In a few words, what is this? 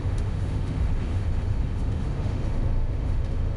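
car interior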